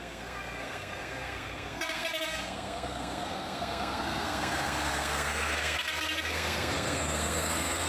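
Loaded light diesel truck labouring up a steep climb, its engine getting louder as it nears. Short horn toots come about two seconds in and again about six seconds in.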